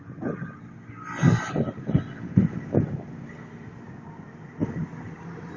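Street traffic: a vehicle passes close by about one and a half seconds in, and another approaches near the end, over a steady urban hum. Several short low thuds are heard along the way.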